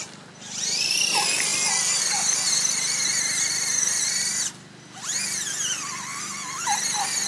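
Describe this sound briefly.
Axial SCX10 Honcho RC truck's electric motor and geared drivetrain whining under throttle, its pitch rising and falling as the trigger is worked.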